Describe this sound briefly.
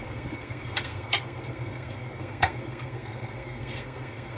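Metal spoon and lid clinking against a pan while cabbage is stirred, over a steady low hum.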